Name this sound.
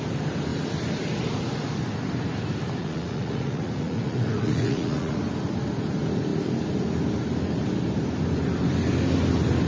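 rain and traffic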